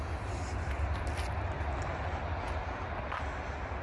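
A steady low outdoor rumble with a single short click about three seconds in.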